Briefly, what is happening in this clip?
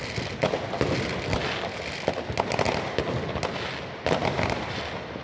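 Many fireworks and firecrackers going off at once: a dense, unbroken run of bangs, pops and crackles with no pause, as aerial shells burst over the rooftops.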